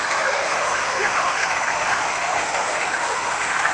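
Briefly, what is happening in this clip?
Shallow desert creek trickling steadily over cobbles, faint.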